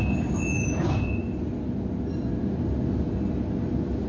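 Steady low rumble inside a Waratah electric train carriage, with another train passing close alongside. A high pulsing tone stops about one and a half seconds in, and a single brief clunk comes about a second in.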